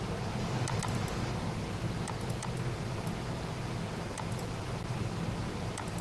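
Computer mouse clicking: about six short, sharp clicks spread out, some in quick pairs, over a faint steady low hum.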